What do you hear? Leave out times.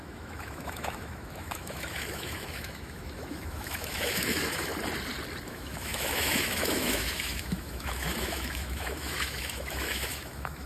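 Wind rumbling on the microphone over the rush of a flowing stream.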